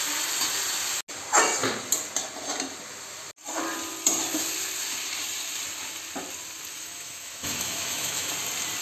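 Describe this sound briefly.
Vegetables sizzling in hot oil in a wok as they are stir-fried, with a metal spoon clicking and scraping against the pan from time to time.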